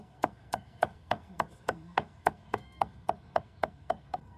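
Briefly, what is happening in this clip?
Cleaver chopping fresh green herbs on a wooden chopping board.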